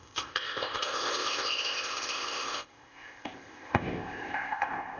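Hammer drill running in one loud, rattling burst of about two seconds, boring an anchor hole for the air compressor's mounting, then stopping abruptly. Knocks and scraping of metal follow as the compressor is handled.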